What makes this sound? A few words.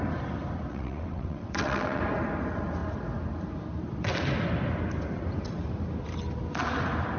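marching boots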